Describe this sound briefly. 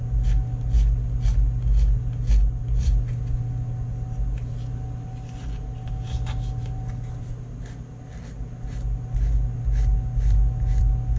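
Hand-sanding an epoxy-filled chip in a revolver grip with a small piece of 80-grit sandpaper.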